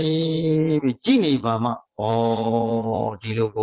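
A man's voice chanting a Buddhist recitation: long syllables held at a steady pitch, each about a second or more, with short breaks and a few quicker gliding syllables between them.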